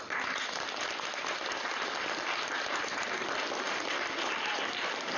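A small audience applauding: many hands clapping together, setting in almost at once and holding steady.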